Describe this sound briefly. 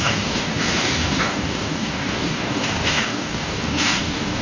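Steady loud drone of running factory machinery with a low hum, broken by several short metallic clanks as steel coil springs are loaded into and taken out of a scragging press cage and handled.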